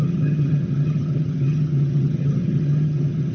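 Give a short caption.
A steady low mechanical rumble with a constant hum tone, unchanging throughout.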